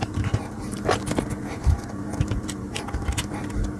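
Small clicks and knocks of a circuit board being turned over and set in a plastic PCB holder, with one sharper click about a second in and a duller knock a little later. A faint steady hum runs underneath.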